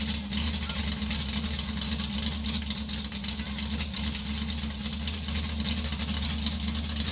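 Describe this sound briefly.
Lifted mud truck's engine idling steadily as a low drone, the truck stopped and disabled in the pit; onlookers take the fault for a broken mount.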